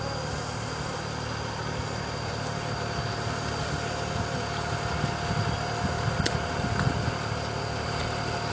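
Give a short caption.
Small cage-wheeled paddy tractor running steadily while it works a flooded rice field.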